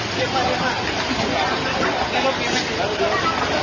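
A crowd of people talking at once, many overlapping voices with no single speaker standing out, over a steady low rumble of idling vehicles.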